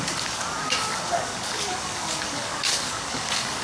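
Playground ambience: distant voices calling, over a steady background hiss, with a few sharp clicks, the loudest near the end.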